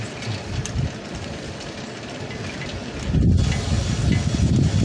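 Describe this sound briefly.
Wind buffeting the microphone of a camera moving along a road: a faint hiss with small ticks and rattles.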